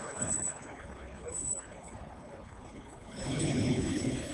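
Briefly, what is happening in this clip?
GAZelle Next minibus with a Cummins ISF2.8 four-cylinder turbodiesel pulling away from a stop.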